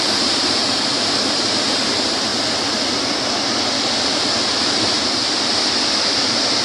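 Floodwater of a swollen river rushing past in a loud, steady, unbroken rush.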